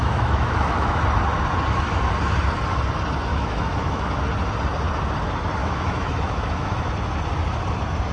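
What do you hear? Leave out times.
Peterbilt 389's Cummins X15 diesel idling steadily: a deep, even rumble with a broad hiss above it, growing slightly fainter.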